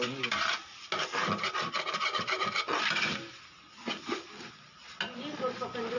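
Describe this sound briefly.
A long metal spoon stirring rice through chicken masala in a large metal biryani pot, scraping and rasping against the pot in repeated strokes.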